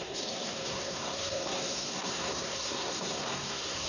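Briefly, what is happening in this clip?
Hoover upright vacuum cleaner running on carpet, its motor humming steadily while debris crackles and rattles up through the nozzle as it is pushed into a pile of lint mixed with small hard, shiny bits.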